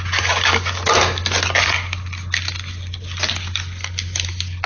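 Packaging crinkling and rustling as it is handled, in short bursts about one and two seconds in, then a few light ticks and taps, over a steady low hum.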